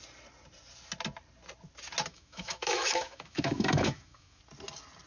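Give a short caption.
Handling noise at a paper trimmer: light clicks and taps as the trimmer arm is lifted and the cut card panel is taken out.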